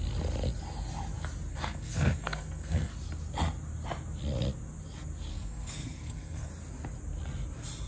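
Small dog growling low as it bites and chews a sneaker, with scattered sharp clicks of teeth on the shoe.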